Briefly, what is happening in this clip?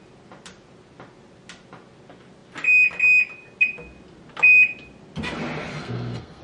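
Washing machine control panel beeping as its buttons are pressed.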